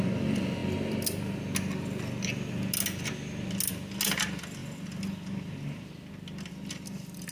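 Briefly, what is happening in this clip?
Scattered small metallic clicks and clinks as a motorcycle's bracket, with its washers and rubber grommets, is handled and fitted back into place by hand.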